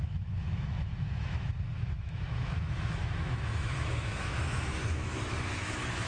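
Boeing 737 jet engines at high thrust on the runway: a loud, deep rumble, with the engines' higher hiss swelling from about three seconds in.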